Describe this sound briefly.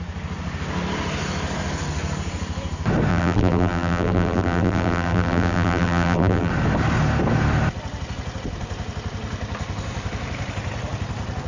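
Motorcycle engine of a Philippine tricycle running under way, heard from inside the passenger cab.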